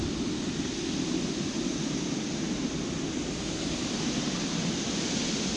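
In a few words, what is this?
rushing noise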